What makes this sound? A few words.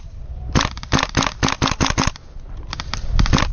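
airsoft gun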